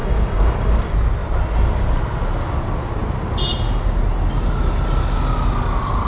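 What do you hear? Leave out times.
Street traffic noise with a steady heavy low rumble.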